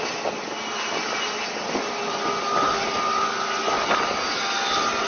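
Diesel freight locomotive approaching slowly: a steady engine drone, with a thin whine coming in about two and a half seconds in and a few faint clicks.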